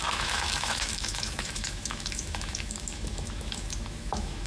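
Mustard seeds and urad dal frying in hot sesame oil in a kadai: a sizzle with many sharp pops as the mustard seeds splutter, densest in the first couple of seconds and thinning out toward the end.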